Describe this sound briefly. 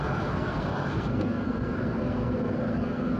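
Steady low rumble of heavy construction machinery engines running.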